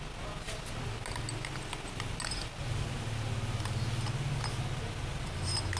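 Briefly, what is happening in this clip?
Small clicks and light metallic taps from overhead fishing reel parts being handled as the spool is fitted back into the reel frame.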